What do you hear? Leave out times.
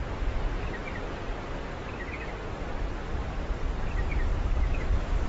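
Outdoor ambience.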